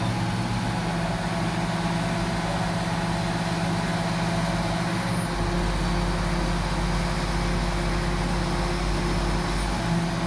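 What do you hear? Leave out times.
Diesel engine of a 150-tonne Grove mobile crane running steadily during a lift, its speed shifting up and down in steps several times as the load is set down.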